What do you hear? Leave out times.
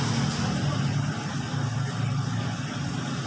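Steady low machine hum made of several even tones, running without a break.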